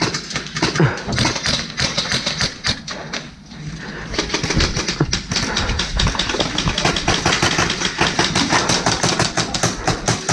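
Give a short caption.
Airsoft guns firing.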